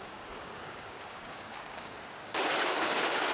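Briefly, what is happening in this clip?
Low outdoor background.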